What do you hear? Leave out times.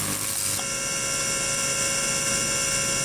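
Ultrasonic probe immersed in a jug of water and driven by an oscillator, giving a steady electric whine of several tones at once.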